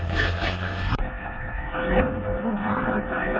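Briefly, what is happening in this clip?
Radio-controlled monster truck driving over a skate ramp and onto gravel.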